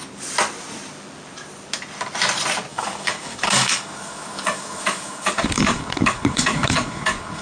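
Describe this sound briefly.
Scattered plastic clicks and knocks of a 3.5-inch floppy disk being handled.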